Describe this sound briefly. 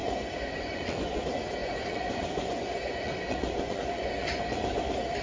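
Freight train tank cars rolling past: a steady rumble and clatter of steel wheels on the rails. A thin, steady ringing tone rides over it, with scattered faint clicks.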